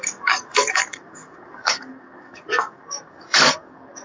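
Handled pieces clicking and knocking, about six short, irregular strikes. The loudest comes near the end, as painted wooden cutouts are set down on the paper-covered work table.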